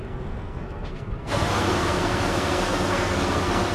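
Motor cruiser under way: a steady engine drone with the hiss of water and wind. About one and a half seconds in, the hiss suddenly becomes louder and brighter.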